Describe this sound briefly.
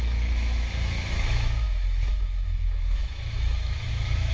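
Go-kart running with a heavy low rumble, heard from the driver's seat, as it pulls away and picks up speed.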